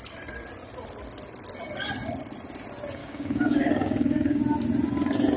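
Street ambience of background voices and motorcycle traffic, with a motorcycle engine running louder from about three and a half seconds in.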